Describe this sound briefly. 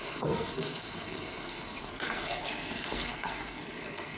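Chicken pieces and chopped carrot, onion and celery sizzling in oil in a terracotta pot, with a wooden spoon stirring and knocking against the clay.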